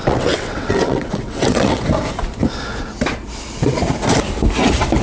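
A cardboard shipping box being cut and opened with a pocket knife: a string of irregular scrapes, cracks and rustles of tape, cardboard and packing.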